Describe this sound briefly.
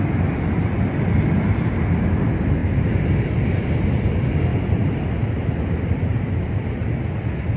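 Waterfall rushing through a narrow rock canyon, a loud, steady roar, with wind rumbling on the microphone.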